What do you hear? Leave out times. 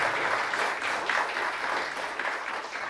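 Audience applauding: a few scattered claps.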